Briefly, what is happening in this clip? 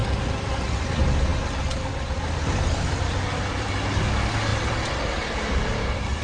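Engine of a moving motor vehicle running steadily, a motorcycle with sidecar among the convoy.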